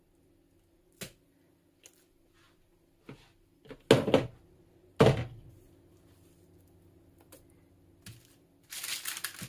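Kitchen handling noise as dough is turned out of a mixing bowl onto parchment paper: a few faint knocks, then two loud thumps about three and a half and four and a half seconds in. Near the end, parchment paper rustles under hands pressing the dough flat.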